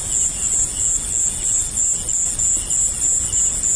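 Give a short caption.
Chorus of night insects: a steady, high-pitched, rapidly pulsing trill that runs on without a break.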